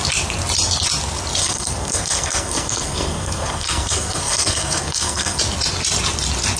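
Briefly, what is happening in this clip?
A person chewing and biting food from a plate of fried eggs and green-pepper stir-fried wheat gluten.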